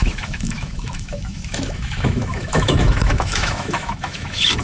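Water lapping against the hull of a small fishing boat, a low steady wash with a few scattered knocks, one of the clearest about three seconds in.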